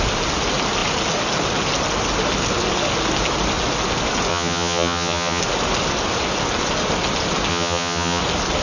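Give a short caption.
Steady rain falling, an even patter of drops with no let-up.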